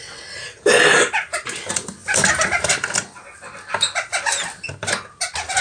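Kakariki (New Zealand parakeet) calls in a nest box: a series of short calls and chatter, the loudest about half a second in.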